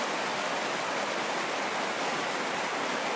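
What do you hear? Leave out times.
River water rushing steadily over rocky riffles and small rapids, an even rush with no breaks.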